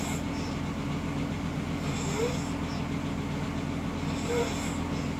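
Someone asleep and snoring: three short breaths about two seconds apart, each with a brief rising whistle, over a steady low hum.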